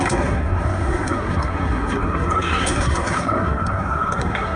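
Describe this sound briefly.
Water churning and splashing in a boat's live-well tank as a hand moves through it among the fish, over a steady low hum.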